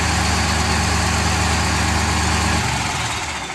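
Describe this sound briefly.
T480B tractor's diesel engine running steadily at low revs while the tractor is driven slowly into place.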